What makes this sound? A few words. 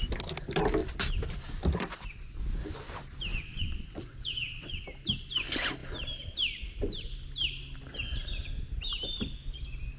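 trolling motor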